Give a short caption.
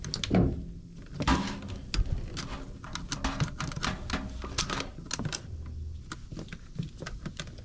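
Gloved hands handling an ECM blower motor and its wiring harness on a metal-and-rubber truck bed: irregular small clicks, clinks and knocks.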